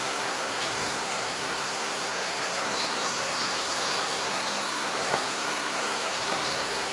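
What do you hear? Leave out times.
Steady, even hiss of water.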